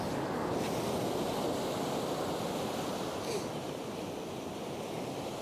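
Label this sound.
ocean surf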